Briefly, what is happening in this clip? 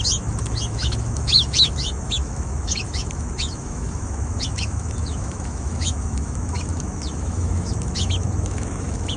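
A flock of house sparrows chirping: many short, sharp chips at an irregular pace, bunched into busier spells a few times.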